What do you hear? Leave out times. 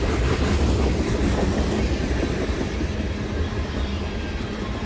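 Freight train's covered hopper and tank cars rolling past, steel wheels rumbling and clicking over the rail joints.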